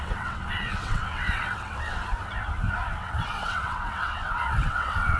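A flock of water birds on the marsh calling continuously, many overlapping calls at once, with low thumps and rumble underneath.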